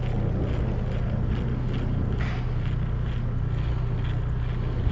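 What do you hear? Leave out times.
A steady low rumble that holds at one level throughout, with a faint hiss above it.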